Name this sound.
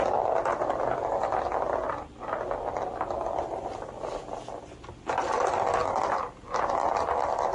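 cat toy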